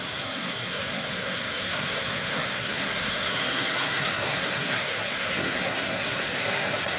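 Land Rover Discovery 4 engine running steadily as the 4WD crawls slowly up a rutted rock-and-dirt climb, with a few sharp clicks in the second half.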